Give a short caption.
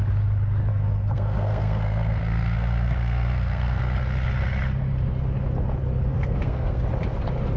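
Engine of a van driving at speed, a loud steady drone.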